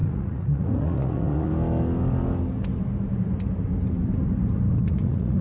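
Dodge Scat Pack's 392 HEMI V8 accelerating, heard inside the cabin: the engine note climbs about half a second in, with a whine over it for a couple of seconds, then settles into a steady drone at cruise.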